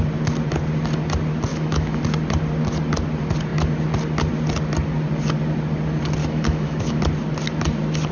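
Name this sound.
trading cards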